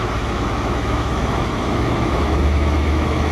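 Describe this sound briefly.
Diesel train at a station, engines running.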